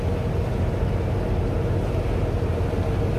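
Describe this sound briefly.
Passenger ferry's engine running at cruising speed.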